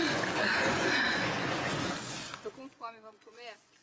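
Straw broom bristles scraping and dragging over a dirt path while the wheelchair holding it is pushed along, with a few stronger swells about every half second and a brief voice sound at the start. The scraping fades out about two and a half seconds in, leaving faint talk.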